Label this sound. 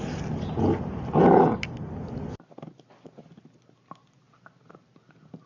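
animal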